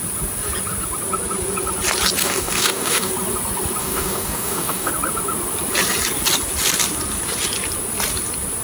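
Bee smoker's bellows puffing smoke in two short runs of several quick puffs, about one and a half seconds in and again about five and a half seconds in. Under it is the faint hum of honeybees at the nuc box and a steady high insect whine.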